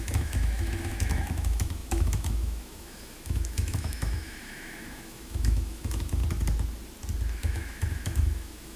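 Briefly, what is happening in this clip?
Typing on a computer keyboard: irregular runs of key clicks with dull thuds, pausing briefly now and then.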